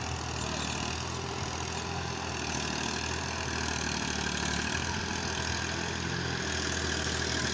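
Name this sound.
toy tractor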